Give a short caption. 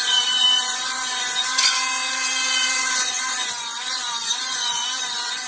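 Table saw running with a steady whine, its pitch dipping each time a wooden plank is pushed through the blade for a rip cut.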